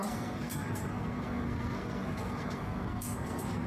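Steady low room hum with a few faint, light clicks as aluminium frame bars and a tape measure are handled.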